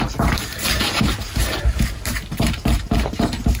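Wooden craft stick stirring thick acrylic paint and pouring medium in a plastic cup. It makes faint, irregular knocks and clicks against the cup, about four a second.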